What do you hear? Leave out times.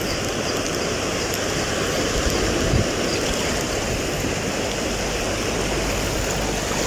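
Steady wash of wind and shallow sea water lapping at the shore.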